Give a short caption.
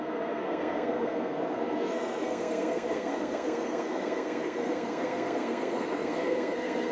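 New York City subway train running past on a far track in an underground station.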